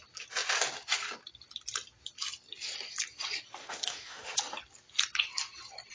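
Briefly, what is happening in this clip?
A person chewing fried fish and french fries close to the microphone, with irregular wet mouth clicks and smacks.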